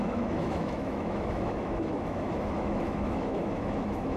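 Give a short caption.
Kanto Railway diesel railcar running along the line, heard from the cab: a steady mix of engine drone and wheel-on-rail rumble.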